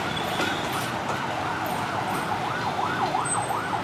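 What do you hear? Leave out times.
Passenger train coaches rolling past on a curved turnout, their wheels clattering over rail joints with many sharp clicks.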